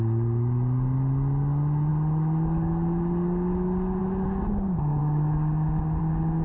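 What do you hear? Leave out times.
A 2018 Ford Fiesta ST's turbocharged 1.6-litre four-cylinder through an aftermarket Thermal R&D cat-back exhaust, run hard at full throttle on a race track: the engine note climbs and drops back at each of several upshifts.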